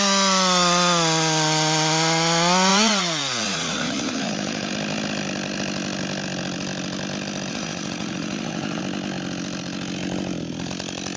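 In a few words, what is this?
chainsaw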